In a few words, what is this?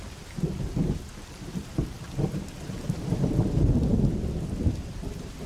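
thunderstorm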